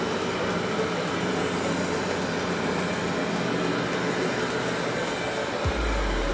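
Narwal T10 robot vacuum running steadily as it vacuums a hard floor. A deep rumble comes in near the end.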